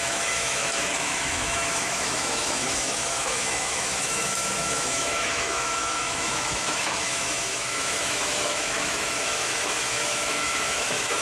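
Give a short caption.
Samsung Jet VS70 cordless stick vacuum running with its brush-roll cleaner head.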